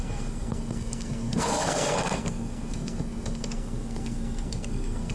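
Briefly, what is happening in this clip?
Light tapping and scratching of a stylus on a tablet screen while handwriting, over a steady low hum.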